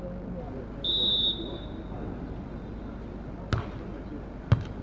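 A referee's whistle blows once, a short steady blast about a second in. Then a volleyball is struck twice by hand, two sharp hits about a second apart near the end: the serve, then the receiving pass.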